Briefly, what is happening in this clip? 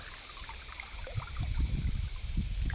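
Muffled splashing and gurgling heard through a submerged camera during a fish release.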